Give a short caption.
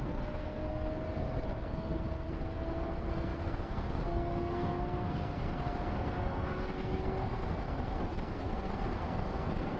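Vehicle engine running hard at high revs under a heavy wind rush, its pitch slowly rising and falling with throttle and gear changes.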